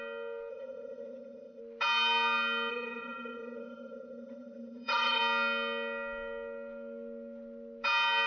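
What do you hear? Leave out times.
Small church bell tolling slowly.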